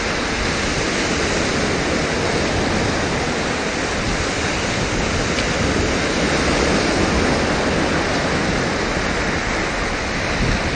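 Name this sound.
ocean waves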